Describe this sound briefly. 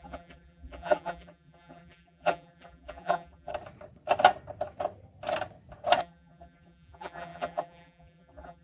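A steel screwdriver clicking and scraping against the metal fittings on a motorcycle's rear swingarm: a run of light, irregular clicks.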